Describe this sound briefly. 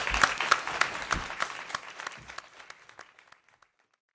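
Audience applauding.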